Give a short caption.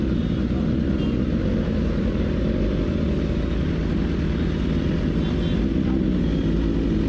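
Superbike engine running steadily while being ridden, a loud, even low rumble with no change in pace.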